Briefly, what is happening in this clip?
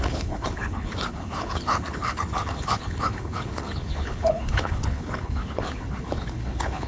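Alaskan Malamute panting in quick, short breaths while walking on a leash, with scattered light clicks.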